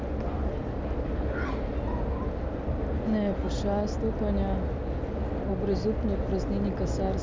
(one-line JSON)
{"title": "S-bahn Neukölln, Berlin, Germany - reading Pier Paolo Pasolini", "date": "2015-09-04 21:59:00", "description": "reading poem Pošast ali Metulj? (Mostru o pavea?) by Pier Paolo Pasolini\nSonopoetic paths Berlin", "latitude": "52.47", "longitude": "13.44", "altitude": "39", "timezone": "Europe/Berlin"}